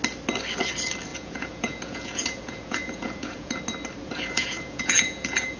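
Metal spoon stirring a thick seasoning paste in a ceramic bowl. It makes repeated, irregular clinks and scrapes against the bowl.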